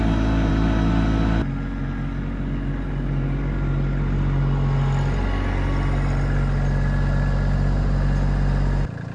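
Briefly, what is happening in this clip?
Kubota LX2610 subcompact tractor's 26-horsepower three-cylinder diesel engine running steadily as the tractor drives, heard from the seat.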